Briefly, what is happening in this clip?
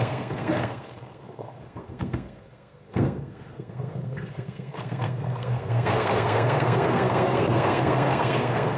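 LG Direct Drive front-loading washing machine in its wash phase.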